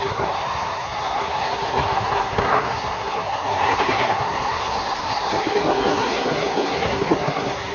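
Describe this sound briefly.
A rake of Indian Railways ICF passenger coaches running past at speed, a loud steady rush of wheels on rail with scattered knocks.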